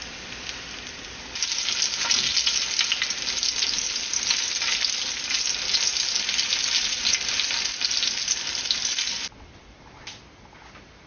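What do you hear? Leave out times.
Floured rice balls frying in shallow oil in a pan, a steady sizzle with a few knocks against the pan.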